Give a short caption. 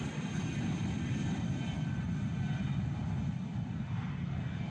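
Cessna Citation II business jet's twin Pratt & Whitney JT15D turbofans at takeoff power as it rolls and lifts off.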